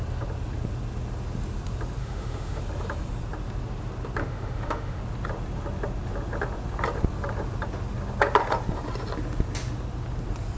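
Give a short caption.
Spin-on oil filter being unscrewed by hand and pulled off the oil cooler housing: scattered light clicks and knocks over a steady low hum.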